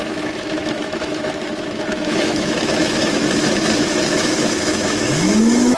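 Vitamix blender motor running, blending whole cashews, garlic and hot water into a smooth cream sauce. A higher whine joins about two seconds in, a rising tone near the end, then the sound drops abruptly to a quieter steady hum.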